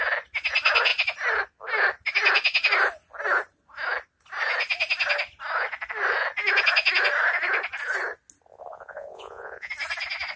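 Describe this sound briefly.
Frogs calling.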